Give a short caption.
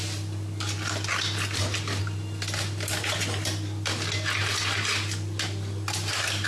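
A metal spoon scraping and clinking against a stainless steel pot in irregular bursts as seafood is stirred, over a steady low hum.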